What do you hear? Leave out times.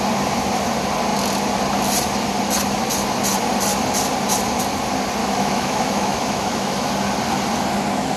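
Steady mechanical drone of a repair-shop bay, a low hum over an even noise.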